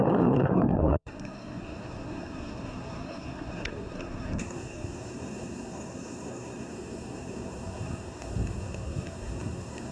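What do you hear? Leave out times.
Wind buffeting the microphone, loud and gusting unevenly.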